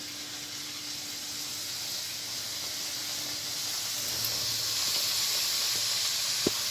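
Triangles of rolled maida dough deep-frying in hot oil in a pan, a steady sizzle that grows louder as more pieces are slipped in.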